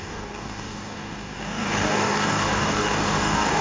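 Car engines running; the sound steps up sharply about two seconds in and then holds loud and steady.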